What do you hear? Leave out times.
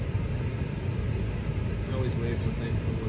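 Steady low rumble of a moving car heard from inside the cabin: road and engine noise while driving. Brief faint voices come through a couple of times.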